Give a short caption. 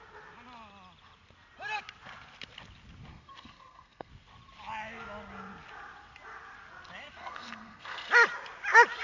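German Shepherd barking during bite-sleeve work with a helper.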